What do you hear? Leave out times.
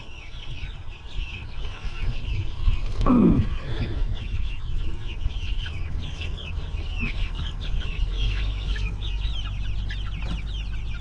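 A flock of young laying pullets cheeping and peeping in a brooder, a dense, continuous chatter of short high chirps.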